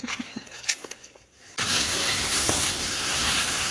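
Garden hose spraying water in a steady hiss that starts suddenly about two seconds in. Before it, faint scraping in gravel as a dog digs.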